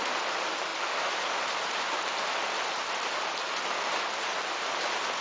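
Heavy rain pouring steadily, heard from under a sailboat's canvas bimini.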